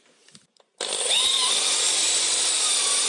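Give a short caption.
Handheld electric drill boring out a stripped M6 threaded hole in metal with a thread-repair kit's drill bit, to open it up for a coil thread insert.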